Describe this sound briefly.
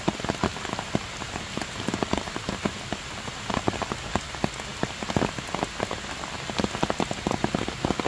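Heavy rain falling steadily on stone and foliage, with many sharp single drops striking close by.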